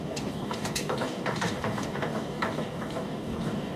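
Metal keg coupler being threaded by hand onto a beer line's nut: a string of light, irregular metallic clicks and ticks.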